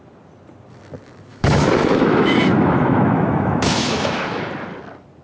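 Two gunshots about two seconds apart, fired at geese. Each shot is followed by a long rolling echo, and the sound dies away about four and a half seconds in.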